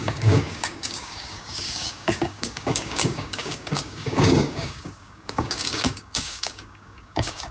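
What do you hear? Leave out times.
Small cardboard card box and its wrapping being handled and opened by hand: scattered taps, clicks and tearing, crinkling rustles. Between them come a few sharper knocks.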